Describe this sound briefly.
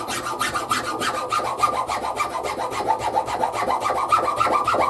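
Hand file scraping across a red micarta knife handle and its steel tang, clamped in a vise.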